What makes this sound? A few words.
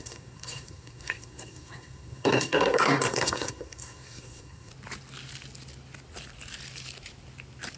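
slime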